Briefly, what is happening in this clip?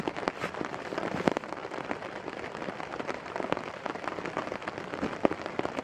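Rain falling, a dense patter of many small drops.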